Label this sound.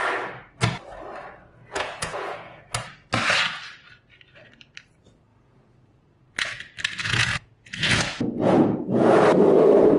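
magnet balls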